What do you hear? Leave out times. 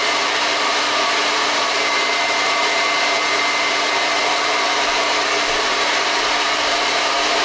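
Hair dryer running steadily at constant speed, blowing air into a long tube: an even rush of air with a steady motor-and-fan whine in several tones.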